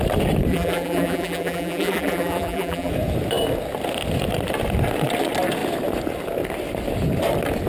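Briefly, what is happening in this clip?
Ice skate blades scraping and carving over rough outdoor rink ice, with sharp clicks from a hockey stick handling a puck.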